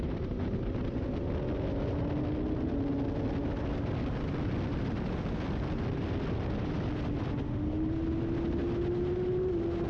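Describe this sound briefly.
Sport motorcycle engine at racing speed under heavy wind rush on the microphone.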